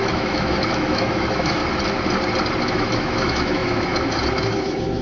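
Milling machine spindle running a fly cutter, its freshly ground high-speed-steel bit taking a hand-fed facing cut across a steel block: a steady mechanical hum with a dense cutting noise over it. The higher cutting noise thins a little before the end.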